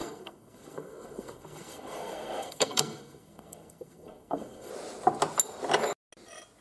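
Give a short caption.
Steel T-handle of a homemade vise screw being worked, sliding in its cross hole and clinking metal on metal.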